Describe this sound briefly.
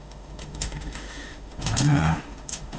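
Scalpel scraping and picking at a hard blob of super glue on a keyboard circuit board, making scattered sharp clicks and scratches.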